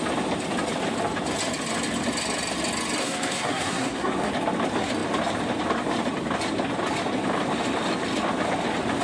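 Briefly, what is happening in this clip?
Rumely steam traction engine running underway, heard from its operator's platform: a loud, steady mechanical noise of the engine and its moving parts.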